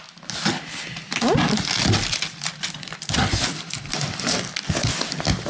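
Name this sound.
packing tape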